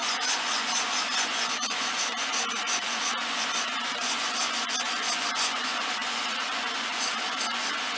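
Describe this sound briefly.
Small hacksaw blade held against a wooden spindle spinning on a lathe, the teeth scraping and rasping on the turning wood with little surges as the saw is worked, over the steady hum of the running lathe.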